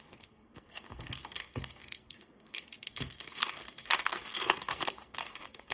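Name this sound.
booster pack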